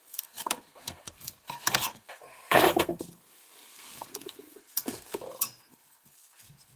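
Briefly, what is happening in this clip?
Copper water pipe being cut by hand.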